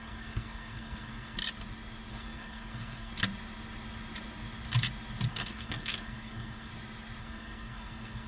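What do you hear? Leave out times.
Irregular metallic clicks, clinks and rattles of a Smith Corona electric typewriter's mechanism being handled and pried apart by hand.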